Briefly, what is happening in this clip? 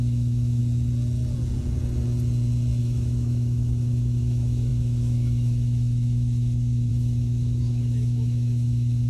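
ATR 72-600 turboprop engine and propeller at takeoff power, heard inside the cabin during the takeoff roll: a loud, steady drone with a deep constant hum and a low rumble, its pitch holding level.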